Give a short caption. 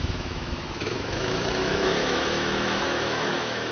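Motor vehicles passing close by on a city street.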